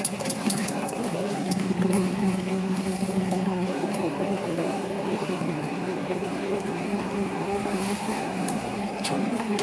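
Steady low engine and road hum heard from inside a moving car's cabin, with a few light clicks and rattles near the start.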